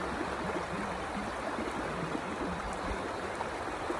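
A creek flowing, a steady, even rush of water.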